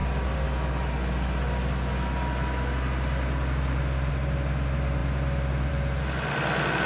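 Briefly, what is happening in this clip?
Caterpillar Challenger rubber-track tractor's diesel engine idling steadily.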